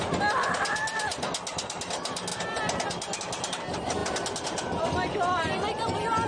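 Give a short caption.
Roller coaster chain lift: a steady, rapid clatter of the lift chain and anti-rollback ratchet as the train climbs the lift hill, with riders' voices and a few shouts over it.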